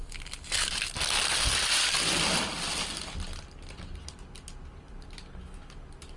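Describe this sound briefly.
Foil baseball-card pack wrappers being torn open and crumpled by hand, in repeated crinkling bursts.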